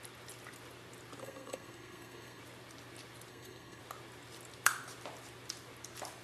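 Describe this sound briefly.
Rottweiler puppy eating raw chopped chicken with bone from a stainless steel bowl: faint wet chewing and squishing, with a few sharp clicks.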